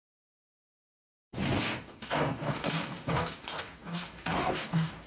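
Silence for about a second and a half, then a busy run of knocking and clattering as assorted items are rummaged through and lifted out of an old glass fish tank.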